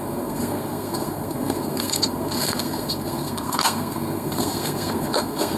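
Clear plastic lens-filter case being handled, giving light rustling and several sharp plastic clicks. The loudest click comes about three and a half seconds in, and others follow about a second and a half apart.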